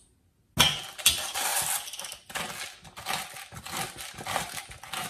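Hand-held pepper grinder twisted over a bowl, grinding black peppercorns: a rapid, uneven run of gritty crackling clicks that starts sharply about a second in.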